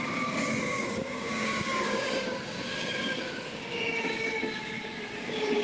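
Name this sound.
train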